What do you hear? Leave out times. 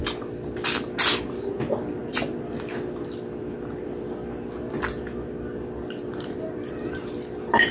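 Wet mouth sounds of eating braised pork hock with the fingers.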